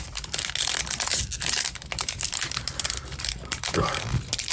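Foil wrapper of a Pokémon trading-card booster pack crinkling and tearing as it is handled and ripped open, a run of quick crackles, loudest near the end.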